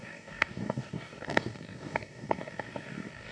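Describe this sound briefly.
A baby hedgehog eating from a saucer, its lapping and chewing making faint, irregular wet clicks and smacks. Under them runs a faint, steady high hum.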